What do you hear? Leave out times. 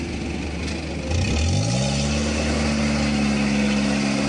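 Engine of a small rice-hauling farm tractor loaded with rice sacks, running at low revs.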